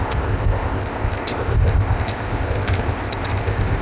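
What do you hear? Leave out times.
Outdoor background: a steady, uneven low rumble with scattered short, high ticks and chirps.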